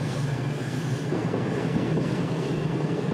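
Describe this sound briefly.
JR East E259 series Narita Express electric train pulling away. Its inverter-driven motors give a whine that rises in pitch as it starts.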